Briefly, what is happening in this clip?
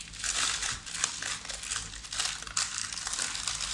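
Thin paper crinkling and rustling in uneven spurts as a Swiss roll sponge is rolled up in it by hand and the ends are twisted.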